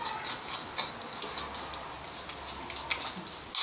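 A spoon scraping and clicking against a plastic bowl while stirring a gritty sugar-and-oil scrub paste: an uneven run of soft ticks and scrapes, with one sharper knock near the end.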